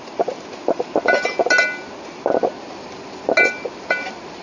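Steel ladle stirring and scraping fried onions and spices in an aluminium pot, knocking against the pot's side four times with short, ringing clinks.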